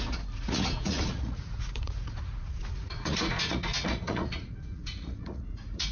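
Plastic folding camp table with metal legs being folded down: irregular clicks, rattles and knocks as the legs and latches are worked, with a cluster of knocks about two and a half to three and a half seconds in, over a steady low rumble.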